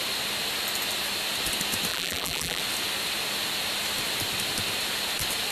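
Computer keyboard typing: a few scattered key clicks over a steady hiss from the microphone.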